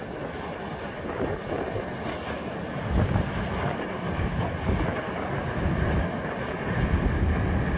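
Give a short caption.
Car ferry's engines and propellers running hard as it manoeuvres to berth stern-first, with a steady hum and churning propeller wash.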